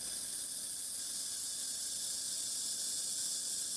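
Andes handheld laser welding machine running a weld seam on sheet steel: a steady high hiss at an even level.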